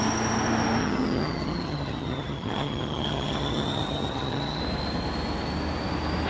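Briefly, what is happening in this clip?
Diesel lorry with a box trailer driving past and pulling away: a steady engine and road noise.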